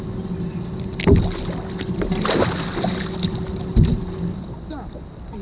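Sharp knock on a bass boat, the loudest sound, about a second in, then a short rush of water splashing and a second knock about four seconds in, over a steady low motor hum that fades out.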